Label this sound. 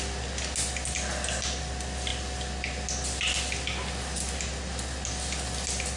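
frying oil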